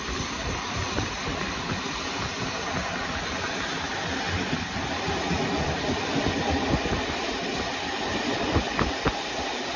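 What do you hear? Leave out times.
Railway passenger coach rolling along the track, heard from inside: a steady rumble with clacks of the wheels over rail joints, growing gradually louder.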